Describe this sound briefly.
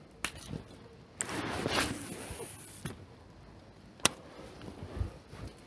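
Handling noise from a baitcasting rod and reel.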